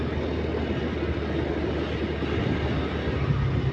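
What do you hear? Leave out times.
Wind rushing over the microphone with a scooter's engine running underneath while riding along a street.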